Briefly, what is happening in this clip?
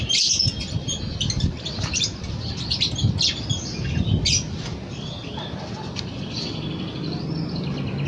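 Fischer's lovebird chattering in bursts of rapid, high twittering.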